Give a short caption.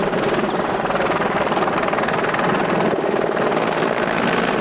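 Mi-24P Hind attack helicopter flying a display: its twin turboshaft engines and the rapid beat of its main rotor, loud and continuous.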